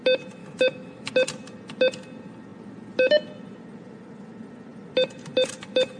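Short, identical keypad-style beeps, one with each press on a pretend cardboard ATM's buttons. Five come over about three seconds, then a pause, then four more in quick succession.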